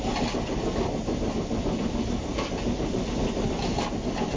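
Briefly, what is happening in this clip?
BR Standard Class 9F 2-10-0 steam locomotive running under way: a steady heavy rumble and steam hiss, with irregular sharp clacks scattered through it.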